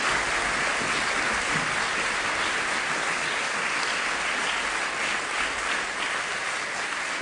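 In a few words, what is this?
applause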